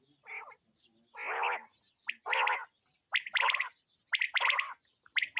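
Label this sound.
quail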